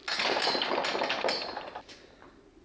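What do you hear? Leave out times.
Loaded barbell with bumper plates clanking and banging on the lifting platform.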